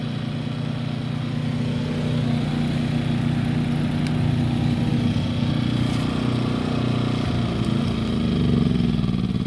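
Two gasoline inverter generators, a Predator 3500 and an A-iPower SUA2000i, running together with economy mode switched off. The engine note is steady, then its pitch swings up and down about seven and a half seconds in.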